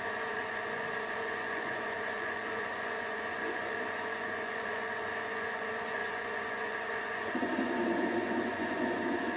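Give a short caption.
Sumore SP2102 7x12 mini lathe running, a steady motor and gear whine.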